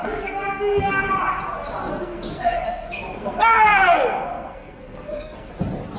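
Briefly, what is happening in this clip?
Futsal players shouting to each other.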